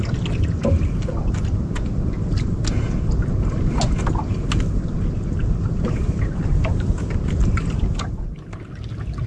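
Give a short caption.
Steady low rumble of wind and sea around a small fishing boat.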